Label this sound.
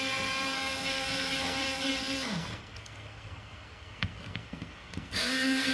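electric screwdriver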